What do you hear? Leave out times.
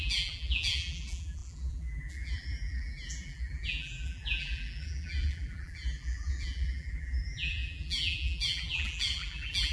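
Small birds chirping in quick runs of repeated high notes, with short pauses between runs, over a steady low rumble.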